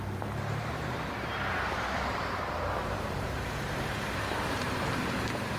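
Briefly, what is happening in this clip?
A car driving up a street toward the listener.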